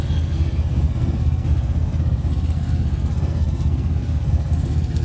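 Vehicle engine running steadily under way, heard from inside the cab: a constant low drone with a fast pulsing beat.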